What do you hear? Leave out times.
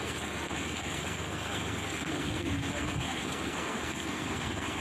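Steady rush of water flowing through fountain channels and a stepped cascade, with faint voices of people around.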